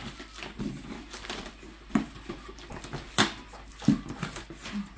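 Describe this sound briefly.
Cardboard shipping box of a flat-pack bookshelf being opened and its contents handled: scattered rustling and scraping with sharp knocks now and then.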